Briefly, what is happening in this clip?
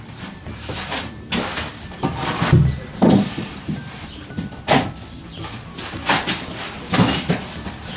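Irregular knocks, taps and scrapes of wooden floorboards being handled and laid over insulation board on a hut floor.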